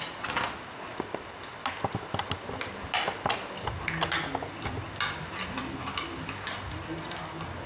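Light, irregular clicks and ticks of a craft knife and fingers working at die-cut cardstock, picking at the cut pieces. There is one sharp click about two seconds in, and most of the clicks fall between two and five seconds.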